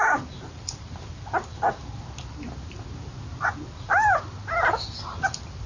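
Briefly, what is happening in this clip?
Young puppy whimpering: a series of short, high squealing cries that rise and fall in pitch.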